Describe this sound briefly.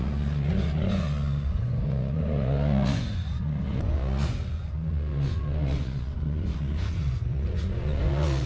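Side-by-side (UTV) race engine running hard, its pitch rising and falling again and again as the throttle is worked.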